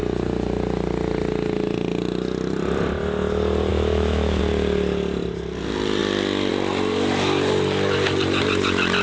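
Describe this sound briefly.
Small scooter engine running steadily in a wheeled jet-ski conversion, its pitch stepping to a new level a few times.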